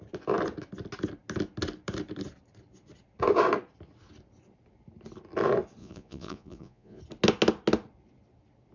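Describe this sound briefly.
Hard plastic parts of a GoPro suction cup mount being handled and fitted together: irregular clicks, knocks and scrapes of plastic on plastic and on the tabletop.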